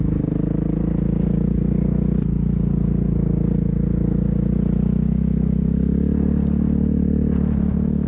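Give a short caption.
Kawasaki KX450F four-stroke single-cylinder motocross engine heard from a helmet-mounted camera, revving up and down over and over as the throttle is opened and closed around the track.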